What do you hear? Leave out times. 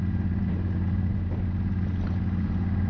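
Motorcycle engine running steadily under way, heard from on the bike itself.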